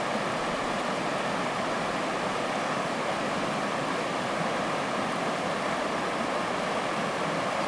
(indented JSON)
{
  "title": "達仁鄉大竹溪, Tuban, Daren Township - In the river bed",
  "date": "2018-04-13 15:07:00",
  "description": "In the river bed, traffic sound, Bird call, Stream sound\nZoom H2n MS+XY",
  "latitude": "22.45",
  "longitude": "120.88",
  "altitude": "134",
  "timezone": "Asia/Taipei"
}